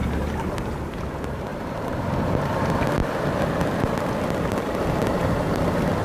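Outdoor seaside ambience: a steady rushing noise with some low rumble, joined from about two seconds in by a scatter of sharp clicks and taps, one louder than the rest.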